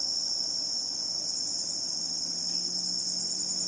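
Steady, high-pitched chorus of insects such as crickets, going on without a break.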